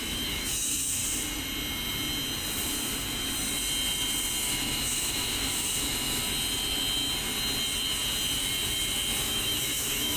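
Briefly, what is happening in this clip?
Water-cooled chillers running: a steady machine drone with constant high whining tones over a hiss, with a few brief swells of hiss.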